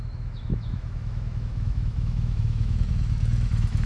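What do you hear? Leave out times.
2011 BMW R1200GS air/oil-cooled boxer-twin engine, a steady low rumble that grows louder as the motorcycle rides up close.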